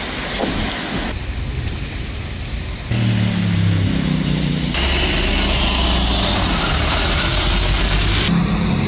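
City traffic sound from several short clips cut together, changing abruptly at each cut: a car passing on a wet street, a vehicle engine running, then a louder stretch of steady rushing noise.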